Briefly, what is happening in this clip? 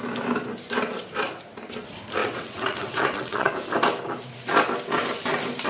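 Scissors cutting through paper pattern pieces: a run of irregular snips with the paper rustling.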